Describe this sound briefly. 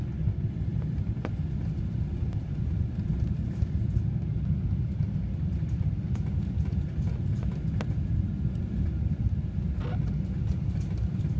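Jet airliner cabin noise during final descent and landing: a steady low rumble that does not change through the approach and onto the runway.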